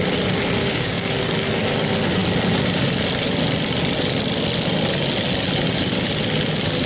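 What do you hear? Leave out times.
Several riding lawn mower engines running together while the mowers drive: a steady, loud mix of small engines at slightly different pitches.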